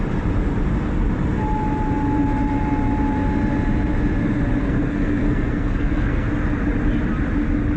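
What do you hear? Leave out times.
CTL Logistics ET22 electric locomotive passing with a long freight train of loaded open coal wagons.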